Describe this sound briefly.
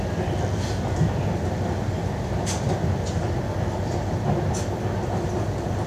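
Steady low rumble inside a suburban electric train carriage while it runs. A few sharp clicks or knocks stand out.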